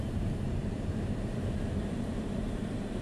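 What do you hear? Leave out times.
Steady low rumble of a car's engine and tyres on the road, heard from inside the cabin while driving, with a few faint ticks.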